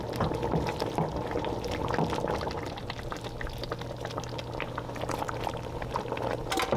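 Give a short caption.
A pot of tomato sauce with vegetables simmering and bubbling, with scattered light clicks of metal tongs as egg-battered fish pieces are laid into the sauce.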